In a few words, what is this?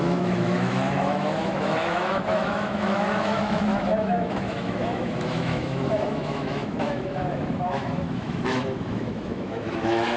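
car engine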